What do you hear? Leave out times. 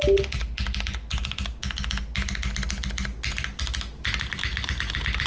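DN 997.3 custom mechanical keyboard with lubed Ergo Clear tactile switches, a 2 mm polycarbonate plate and GMK keycaps being typed on quickly: a steady stream of key clacks.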